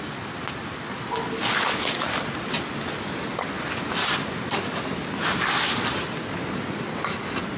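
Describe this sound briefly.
Wood fire crackling in a steel firepit, with scattered sharp snaps and several short hissing bursts.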